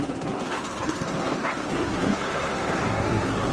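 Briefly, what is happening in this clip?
Road traffic: vehicle engines rumbling past.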